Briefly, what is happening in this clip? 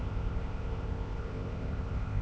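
1989 Case 580K backhoe's four-cylinder diesel engine running steadily as the machine drives along, heard from inside the cab, with a faint whine over the engine note.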